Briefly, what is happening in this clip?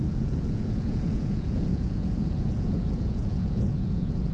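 Motorcycle cruising at steady highway speed: a loud, even low rumble of engine, tyres and wind rushing over the bike-mounted camera, without gear changes or revving.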